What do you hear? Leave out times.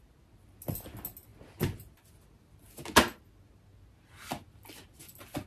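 A deck of tarot cards being shuffled by hand.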